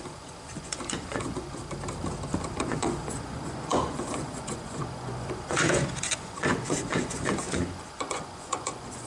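Metal outlet cover plate clicking and scraping against a metal electrical box as it is fitted and its center screw is turned with a screwdriver. Irregular clicks and knocks, with the loudest cluster about five and a half seconds in.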